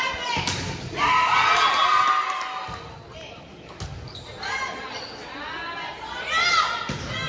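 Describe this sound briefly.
Indoor volleyball rally.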